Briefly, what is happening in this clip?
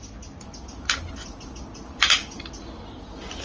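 Metallic clicks from an AP80 rifle's action being handled.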